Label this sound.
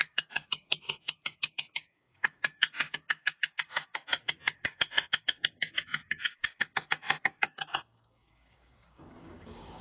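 hammer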